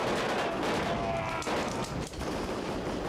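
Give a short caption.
Sustained rapid automatic gunfire, many shots packed close together.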